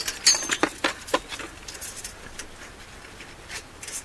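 Steel clock mainspring being wiped with a cloth soaked in mineral turps: a quick run of light clicks and ticks as the thin spring strip flexes and rubs, densest in the first second and a half, then sparser and fainter.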